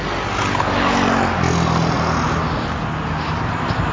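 A motor vehicle passing on the road with its engine running, over steady road noise.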